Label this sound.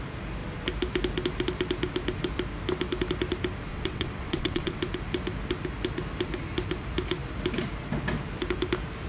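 push button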